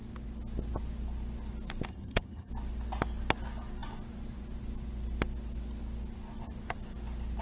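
Scattered light clicks and taps as cups and drinking straws are handled and pushed together on a homemade cup anemometer, the sharpest right at the start, over a steady low hum.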